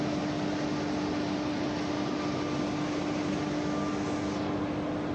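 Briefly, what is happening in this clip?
Cab noise inside an electric locomotive.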